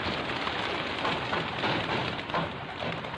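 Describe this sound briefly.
A large flock of racing pigeons taking off together from crates, a dense clatter of wingbeats.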